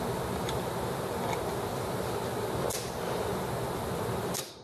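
Two sharp clicks about a second and a half apart, from a hand working on a small model engine, over a steady background hiss. The hiss cuts out suddenly right after the second click.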